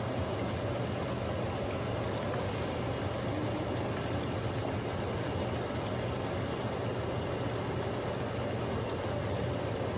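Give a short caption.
Fish deep-frying in a skillet of hot oil, the oil sizzling and bubbling steadily.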